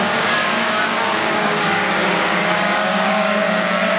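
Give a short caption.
A pack of front-wheel-drive compact race cars running on a dirt oval. Several engines rev at once and rise and fall in pitch as the cars go through the turns and down the straights.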